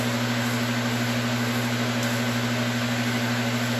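Steady low hum with a faint hiss.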